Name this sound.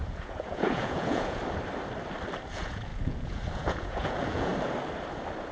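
sea waves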